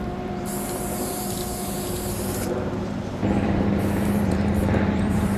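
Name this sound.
spray can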